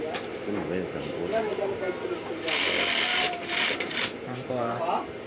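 Pegasus W500 industrial sewing machine running and stitching piping on fabric during a test run after its needle has been timed to the looper.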